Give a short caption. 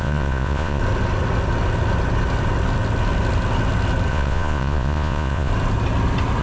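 Semi truck's diesel engine running steadily under road noise: a low, even drone with steady tones above it, unchanging in pitch and level.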